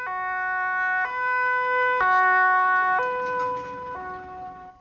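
Two-tone siren of a fire and rescue truck, switching between a high and a low tone about once a second, fading out about four and a half seconds in.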